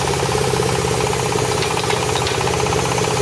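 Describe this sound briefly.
Hydraulic guardrail-post drilling machine drilling into the ground: its engine runs steadily under a fast, even hammering from the drill.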